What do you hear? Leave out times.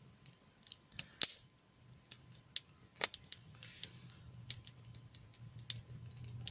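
Small wood fire crackling in a folding metal stove fed with long sticks.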